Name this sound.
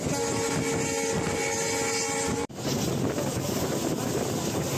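train horn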